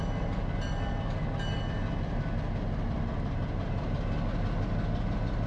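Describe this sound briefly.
Diesel switcher locomotive's engine running steadily at low speed.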